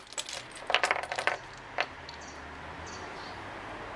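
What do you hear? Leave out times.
Small hard lottery tokens clicking and clattering as they drop onto a pile on a wooden table and are stirred by hand.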